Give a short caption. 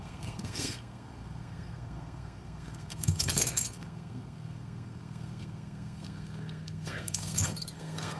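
French bulldog snuffling and pawing at the base of a pipe, sniffing out a mouse hidden behind it, with metallic jangling from her studded collar in irregular bursts. A faint steady low hum runs underneath.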